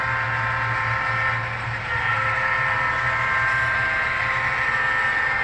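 Model railroad train running on a layout, a steady mechanical sound with a low hum and several steady high tones that shift a little about one and a half seconds in.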